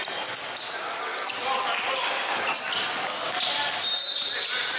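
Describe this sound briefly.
Basketball game sounds on a hardwood gym floor: a ball bouncing as it is dribbled, and repeated short squeaks of sneakers, with voices calling out on the court.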